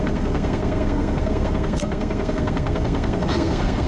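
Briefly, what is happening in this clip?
An engine idling steadily, with a rapid, even pulse and a steady hum over it.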